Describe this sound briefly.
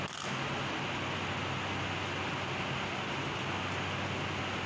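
Steady hum of workshop machinery, with a few light metallic clicks and clinks of hand tools against the steel adjusting parts of a paper straw packing machine.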